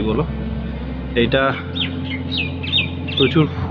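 A bird calling: a quick run of five or six short, high chirps, each sliding downward.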